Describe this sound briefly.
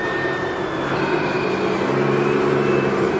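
Diesel engine of a heavy earthmoving machine running.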